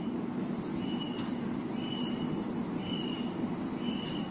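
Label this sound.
beep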